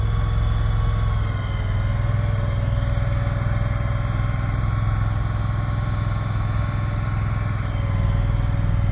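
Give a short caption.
Engine of a Mule shed mover running steadily.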